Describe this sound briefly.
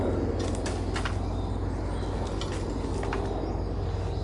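Outdoor ambience.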